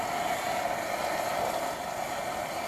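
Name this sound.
frying pan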